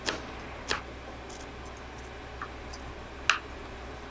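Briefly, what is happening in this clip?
A few sharp clicks and knocks of steel kitchen utensils.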